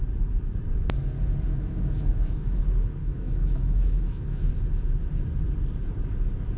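Steady low rumble of engine and road noise heard from inside a car driving slowly, with a single light click about a second in.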